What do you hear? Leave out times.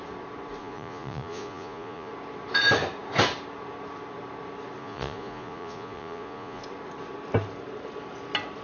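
A spoon stirring curry in a pot, knocking and clinking against the pot over a steady background hum.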